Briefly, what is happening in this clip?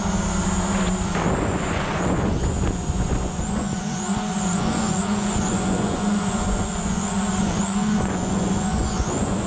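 VISUO XS809HW quadcopter's motors and propellers whining steadily in flight, heard from a GoPro riding on the drone, the pitch wavering and dipping as the throttle changes. The drone is carrying a GoPro 4 that is too heavy for it. An uneven low rumble of moving air on the microphone runs underneath.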